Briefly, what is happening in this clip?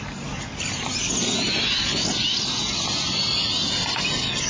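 Radio-controlled monster trucks' electric motors and gears whining at high pitch.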